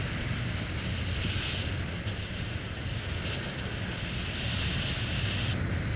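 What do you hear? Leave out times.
Wind buffeting the microphone and tyre roar from a Volta BCN Sport electric motorcycle riding at road speed, with a faint high whine during the faster stretches.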